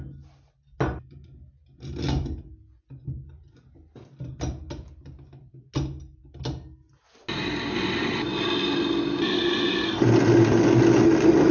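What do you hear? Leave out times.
Steel parts handled on a wooden workbench: a run of knocks and clanks.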